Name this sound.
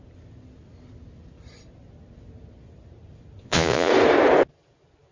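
rifle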